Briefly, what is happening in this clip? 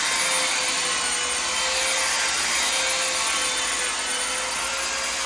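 Electric polisher with a 1000-grit sanding disc running steadily against a faux-marble wall coating: a steady motor whine over the hiss of fine sanding, at the polishing stage that brings up a mirror gloss.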